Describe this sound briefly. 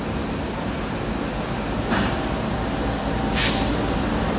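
NR class diesel-electric locomotives hauling a train into the platform.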